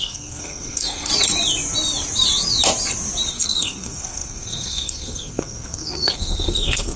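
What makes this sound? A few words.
cat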